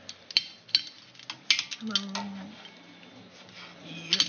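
Metal hand tools clinking and tapping against a refrigeration compressor and its copper tubing: a scattered series of sharp clicks and clinks.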